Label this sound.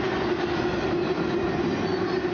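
freight train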